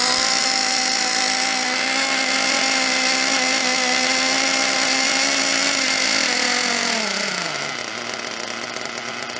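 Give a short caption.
Small nitro RC car engine running at a steady high rev with a slight wobble in pitch.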